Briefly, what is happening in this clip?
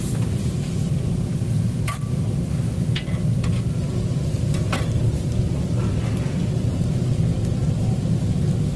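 Pork tripe and vegetables sizzling on a hot flat metal griddle while metal spatulas stir them, scraping and clacking against the plate.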